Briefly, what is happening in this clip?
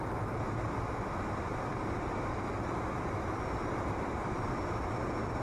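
Steady road and engine noise of a car driving at cruising speed, heard from inside the cabin.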